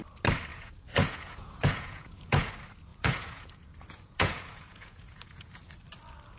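A blade chopping into a thin tree trunk: six hard strikes about two-thirds of a second apart, the last after a slightly longer pause.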